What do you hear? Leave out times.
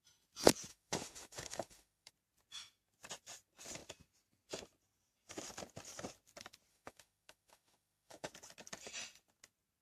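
Cardboard Funko Pop box with a plastic window being handled and turned over: scattered scrapes, rubs and crinkles of the packaging.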